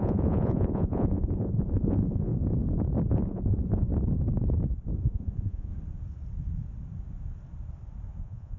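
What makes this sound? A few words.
wind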